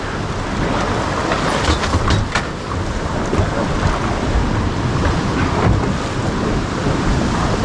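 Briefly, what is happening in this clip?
Wind buffeting the microphone over choppy sea water.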